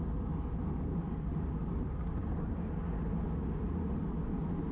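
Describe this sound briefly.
Steady wind rumble on the microphone of a bicycle-mounted Garmin VIRB action camera moving at about 50 km/h, mixed with road traffic noise.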